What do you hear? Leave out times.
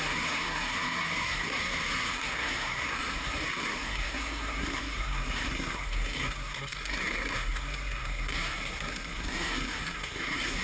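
Yamaha WR450F's single-cylinder four-stroke engine revving up and down as the dirt bike is ridden over a rocky, leaf-covered trail.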